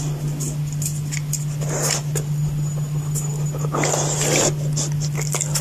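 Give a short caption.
Dog's claws clicking on a tiled floor as it walks around, with a couple of short rustling noises close by, over a steady low hum.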